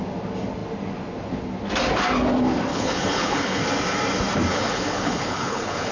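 A cigarette being lit: two quick sharp strikes and a short flaring rush that dies away within about a second, then a steady hiss.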